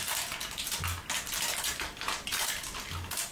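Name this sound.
aluminium foil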